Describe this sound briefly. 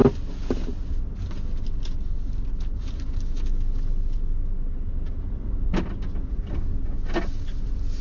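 Parked car with a steady low rumble, as grocery orders are loaded into the back seat through the open rear door.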